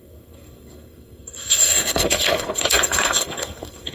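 A picture book's paper page being turned by hand: a rustle lasting about two seconds, starting past the middle, with several sharp crackles in it.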